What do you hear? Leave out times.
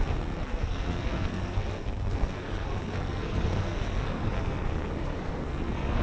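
Onboard sound of an E-flite Apprentice electric RC airplane in flight: wind rushing over the small camera's microphone, mixed with the drone of the plane's motor and propeller.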